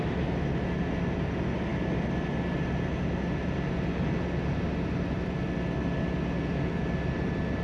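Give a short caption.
Tour helicopter in flight, its engine and rotors running steadily, heard from inside the cabin: a constant rushing drone with a few steady whining tones.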